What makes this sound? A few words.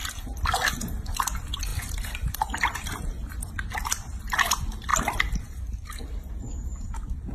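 water splashing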